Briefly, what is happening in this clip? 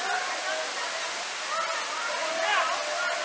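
Steady rush of a waterfall pouring into a rock pool, with a crowd of people chattering and calling out over it throughout.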